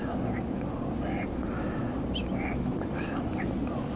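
A mosque congregation murmuring prayers softly and unevenly while in prostration, over a steady low hum in the hall.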